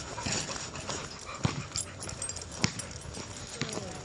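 Scattered light clicks and taps of walking on asphalt with a boxer-mix dog close at heel, over a low outdoor hiss.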